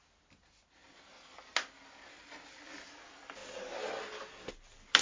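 Pencil drawing a line on plywood along an aluminium guide rail used as a straightedge: a faint scratching that builds over a few seconds, with a sharp click about one and a half seconds in. Near the end come a few louder sharp knocks and scrapes.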